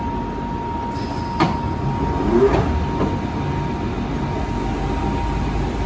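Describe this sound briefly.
London Underground Central line train standing with a steady rumble and hum.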